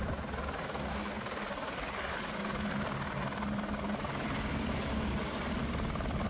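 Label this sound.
helicopter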